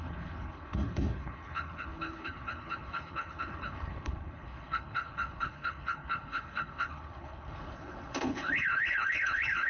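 Aftermarket truck alarm responding to its shock sensor. Two knocks on the body are followed by two runs of short warning chirps, about six a second. Near the end a sharp bang as the Silverado's tailgate drops open sets off the full, fast-warbling siren.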